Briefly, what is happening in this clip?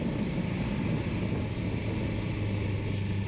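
Motorcycle engine running steadily while being ridden, with a constant low drone.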